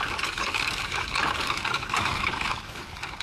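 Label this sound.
horse cart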